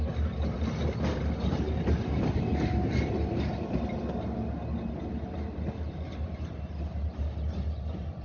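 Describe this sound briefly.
Diesel locomotive running light on a shunting move: its engine drones steadily while the wheels clatter over rail joints.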